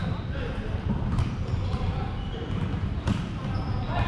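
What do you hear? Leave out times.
Indoor volleyball game: the ball being struck and bouncing again and again, with players' voices calling and talking throughout. A steady low background rumble runs underneath.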